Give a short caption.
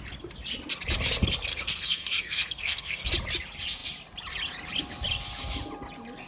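A flock of budgerigars chattering and chirping.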